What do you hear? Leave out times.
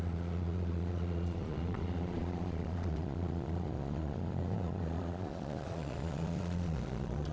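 A steady low motor hum, like an engine running nearby, with faint distant voices.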